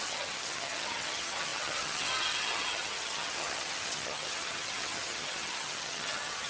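Stone roller rubbed back and forth on a flat grinding stone (shil-pata), grinding wet spices into paste: a steady gritty scraping hiss.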